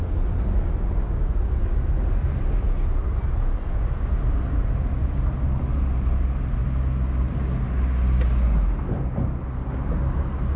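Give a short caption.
City road traffic heard from a bicycle: a continuous low motor-vehicle engine rumble, with several vehicles swelling past close by.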